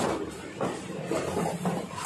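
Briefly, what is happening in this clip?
Cardboard box being handled and its sealing tape cut with scissors: a series of irregular scrapes, snips and knocks.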